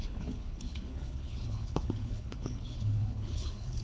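A bundle of dry stalks for cooking fuel rustling faintly as it is carried and handled, with a few light clicks of stalks knocking together about two seconds in.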